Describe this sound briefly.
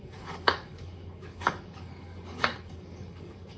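Knife chopping food on a wooden cutting board: about six short, sharp knocks at uneven intervals.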